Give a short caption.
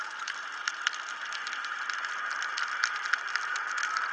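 Underwater reef crackle: a dense, steady patter of tiny clicks typical of snapping shrimp on a coral reef, over a steady mid-pitched hum.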